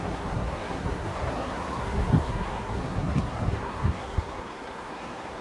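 Wind buffeting a handheld camera's microphone: a steady rushing hiss with irregular low rumbles that ease off near the end.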